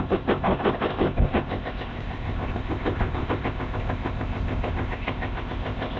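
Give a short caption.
Steam locomotive working hard as it pulls a train away, its exhaust beating rapidly and evenly.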